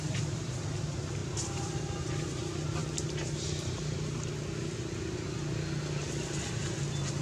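A steady low engine hum, with a few faint short clicks over it.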